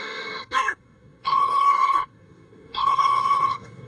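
Amazon parrot imitating a mobile phone ringing: two identical steady ring tones, each just under a second long, with a short gap between them, after a lower held note at the start.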